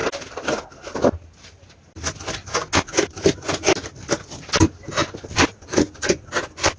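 Hand pop-rivet gun being squeezed to set blind rivets through a thin sheet-metal body panel, making sharp clicks, the loudest about once a second. Near the start, the sheet metal rustles and knocks as it is positioned.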